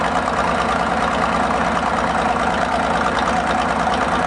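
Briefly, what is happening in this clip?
Cletrac Model BG crawler tractor's engine running steadily.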